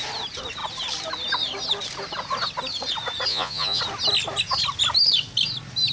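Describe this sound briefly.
A flock of chickens clucking and calling.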